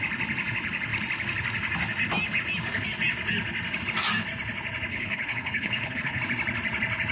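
Rostock MAX delta 3D printer running a print: its stepper motors whir and chatter as the print head makes quick short moves, over the steady hum of its small cooling fans. There is one short sharp tick about three and a half seconds in.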